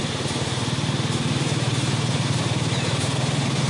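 A small engine running steadily: a low, even hum that grows a little louder.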